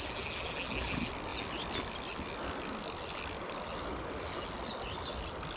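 Spinning reel ticking steadily as a hooked trout is played, over a steady rush of river water.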